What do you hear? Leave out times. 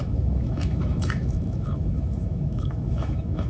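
A person chewing and crunching mouthfuls of mustard greens and rice close to the microphone, in many small irregular crackles, over a steady low hum.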